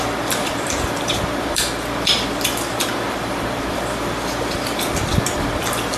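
Close-up wet chewing, lip smacks and bites on a sauce-coated fried chicken drumstick, with scattered sharp clicks, loudest around one and a half seconds in and again about five seconds in, over a steady low hum.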